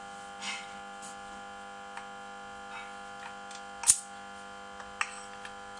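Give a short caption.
A steady hum, with a handful of small metallic clicks and taps as a compression tester's adapter and hose are handled and fitted into the spark plug hole of a V6 engine.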